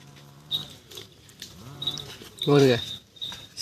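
People's voices: a faint drawn-out call early on, then short louder bits of talk about three quarters through and again near the end.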